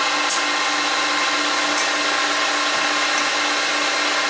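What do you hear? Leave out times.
Optimum MB4 milling machine running, its spindle turning a milling cutter that takes a hand-fed facing cut across a raw casting.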